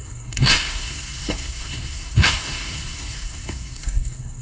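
Two sharp whacks about two seconds apart, each with a brief hissing tail, as a wooden-handled tool is brought down to smash a praying mantis, with a few lighter taps between. Crickets chirp steadily in the background.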